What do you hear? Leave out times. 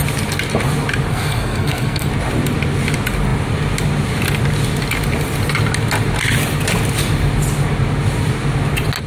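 Hard plastic parts of a remote-control shark toy clicking and rattling as they are handled and snapped back together, in scattered sharp clicks, a few louder than the rest. A steady low hum runs underneath.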